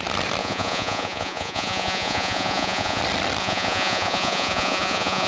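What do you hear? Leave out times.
A long string of firecrackers going off in a dense, unbroken crackle of rapid bangs.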